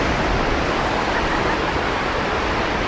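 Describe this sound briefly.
Steady, even wash of sea surf breaking on the rocks below, mixed with wind.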